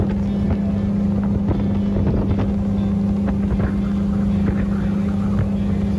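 A Yamaha jet-drive sport boat running under way, a steady loud engine drone over rushing water, with wind buffeting the microphone.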